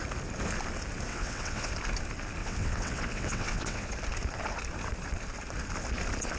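Mountain bike tyres rolling fast over a dirt forest trail, with a steady rumble and the bike knocking and rattling over bumps and roots; the sharpest knock comes about three and a half seconds in.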